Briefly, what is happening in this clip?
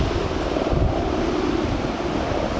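Sea surf breaking in a steady rush, with wind buffeting the microphone in uneven low rumbles.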